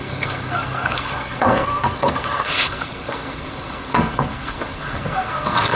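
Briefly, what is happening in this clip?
Wooden bed-frame parts being knocked together during assembly: scattered single wooden knocks.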